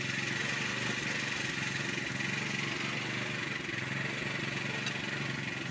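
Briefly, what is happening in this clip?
Steady drone of a running engine, even in level throughout.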